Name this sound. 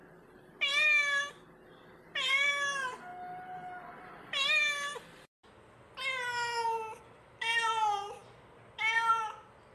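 cat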